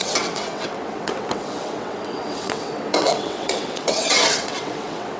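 A metal spoon knocking and scraping against a wok while it stirs thick avial, with a string of short sharp clinks and then a longer scrape about four seconds in.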